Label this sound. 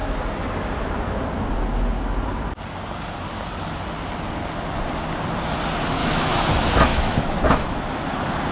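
road traffic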